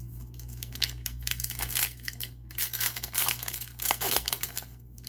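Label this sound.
card pack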